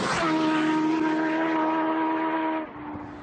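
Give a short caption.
Sportbike engines at high revs.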